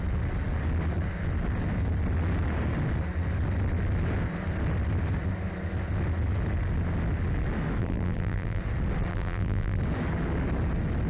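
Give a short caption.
DJI Phantom quadcopter's motors and propellers running in flight, a loud, steady, rough hum heard from a camera mounted on the drone itself.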